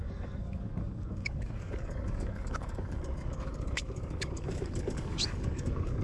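Steady low rumble of wind on the microphone, with a scatter of short clicks and knocks as a PVC-pipe catfish jug and its line are pulled in and handled.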